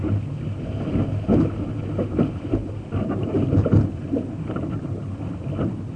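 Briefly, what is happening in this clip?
Water rushing and splashing along a sailing dinghy's bow as it sails fast, with wind buffeting the microphone.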